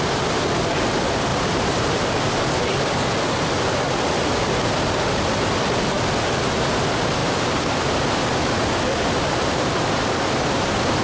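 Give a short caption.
Victoria Falls, the Zambezi River plunging over the gorge edge, heard as a loud, steady rush of falling water with no let-up.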